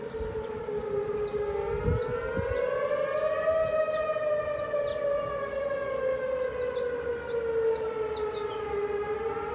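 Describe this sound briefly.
Outdoor civil-defense warning siren (a tornado siren) wailing.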